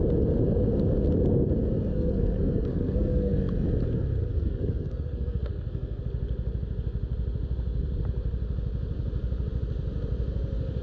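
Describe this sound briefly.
Honda 125cc motorcycle running at road speed on a wet road, its engine note under heavy wind and road noise.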